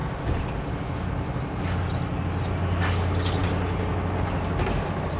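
Tour bus driving, heard from inside the cabin: a steady low engine drone with road noise that grows a little louder about two seconds in, and a few light rattles.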